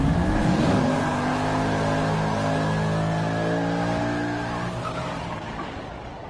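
Car engine revving up, then held at high revs during a tyre burnout, with squealing tyres; the sound fades out over the last few seconds.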